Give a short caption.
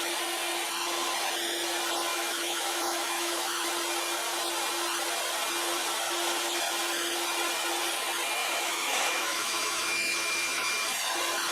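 BaByliss Big Hair rotating hot air brush running: a steady, faint airy hiss from its fan with a low hum beneath it.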